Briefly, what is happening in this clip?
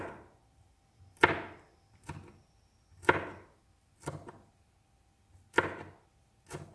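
Knife chopping asparagus tips on a cutting board.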